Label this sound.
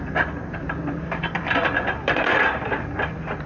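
kitten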